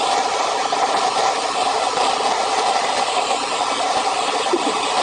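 Shower running, its spray making a steady, even hiss.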